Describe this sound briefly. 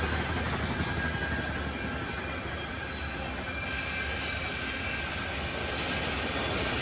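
Freight train of coal hopper cars rolling past: a steady rumble of steel wheels on rail, with a faint thin squeal running through it.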